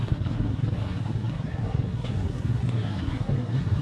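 A steady, loud low rumble with faint voices in the background.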